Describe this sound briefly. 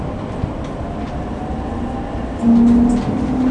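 Cabin running sound of a Sotetsu 10000 series electric train: steady wheel-and-rail rumble.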